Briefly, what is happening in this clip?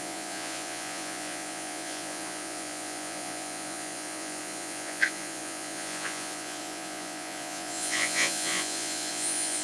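Pneumatic engraving handpiece (air graver) buzzing steadily as the graver cuts into a coin.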